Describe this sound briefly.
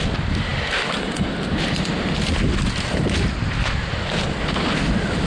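Footsteps through snow and dry leaf litter, irregular steps, over wind rumbling on the microphone.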